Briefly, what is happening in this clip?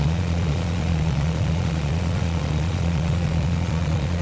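1986 Honda Gold Wing GL1200's flat-four engine idling steadily while warm. Its exhaust is smoking because cylinder number one is burning oil, which the owner puts down to the oil rings or compression rings.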